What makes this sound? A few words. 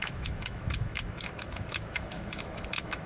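ratchet wrench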